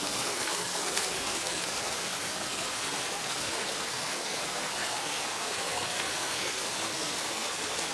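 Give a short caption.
Fountain jets spraying into a koi pond, a steady rush and splash of falling water.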